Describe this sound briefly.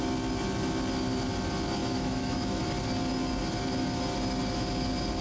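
Boeing 757-200's Pratt & Whitney PW2000 turbofan engines spooling up to takeoff thrust, heard from inside the cabin.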